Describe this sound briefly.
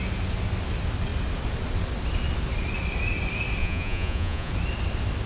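Outdoor ambience on the water.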